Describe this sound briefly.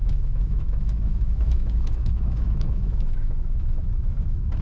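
Car running along at low speed, heard from inside the cabin: a steady low rumble of engine and tyres, with scattered light ticks.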